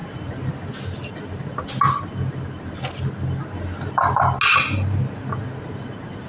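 A metal spoon clinking and knocking against a glass food container as avocado is scooped into a salad: one sharp clink about two seconds in, then a quick run of clinks and knocks a little past the middle.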